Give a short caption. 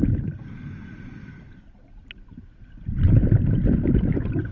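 Scuba regulator exhaust heard underwater.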